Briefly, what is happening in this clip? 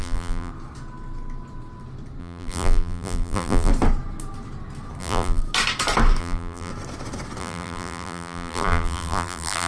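Hands unpacking a hockey trading-card box: cardboard and packaging rustling and scraping, with scattered sharp knocks and clicks as the box and its inner cases are handled and set down.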